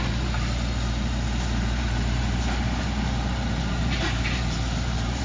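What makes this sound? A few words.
excavator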